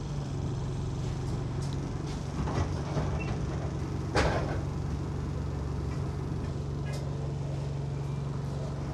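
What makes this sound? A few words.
bus engine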